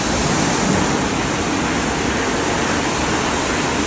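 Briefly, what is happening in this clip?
WashTec gantry car wash running its wash cycle: water spraying and rotating brushes working over the car in a steady rushing noise.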